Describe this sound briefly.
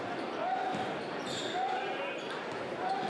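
Basketball being dribbled on a hardwood gym floor amid steady crowd voices, echoing in a large gym.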